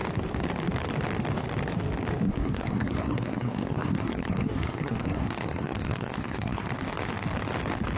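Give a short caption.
Steady rain falling: an even hiss with scattered sharp ticks of drops landing.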